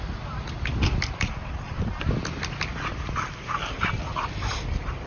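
Two young dogs playing rough, with a few sharp clicks about a second in, then a run of short high whimpers and yips in the middle.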